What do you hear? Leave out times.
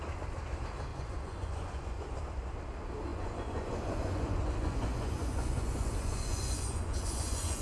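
Double-stack intermodal container cars of a freight train rolling past: a steady low rumble of steel wheels on rail.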